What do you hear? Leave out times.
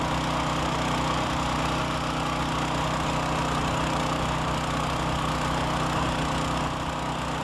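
John Deere two-stage snowblower's gas engine running steadily under load while its auger and chute throw snow.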